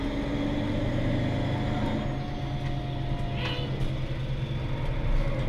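Mercedes-Benz Citaro C2 city bus's rear-mounted diesel engine idling steadily, with a short hiss a little past halfway.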